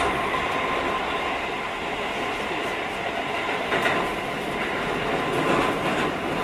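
Keio 5000-series electric commuter train running, heard from inside a passenger car: steady rolling and running noise with a thin steady hum, and a few faint clicks of the wheels over rail joints about three and a half and five and a half seconds in.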